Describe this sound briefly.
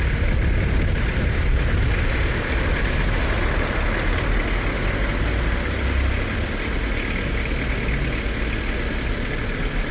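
Steady vehicle noise heard from a moving vehicle in slow city traffic, with a low, buffeting rumble of wind on the microphone underneath.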